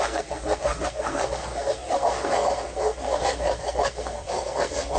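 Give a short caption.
Fingertips rubbing wet paper on a gel-medium image transfer, a faint, irregular scratchy scrubbing as the soaked paper layer is rubbed away to reveal the print underneath.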